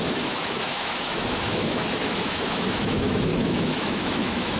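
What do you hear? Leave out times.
Heavy rain falling steadily during a thunderstorm.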